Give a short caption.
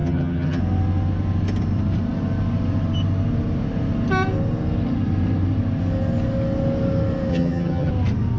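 CAT 994 wheel loader's V16 diesel engine running steadily under load, heard inside the cab as a loud, constant low drone.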